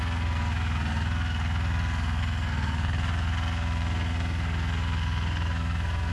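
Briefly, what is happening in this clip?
A mini skid steer's two-cylinder Koop diesel engine running at a steady speed.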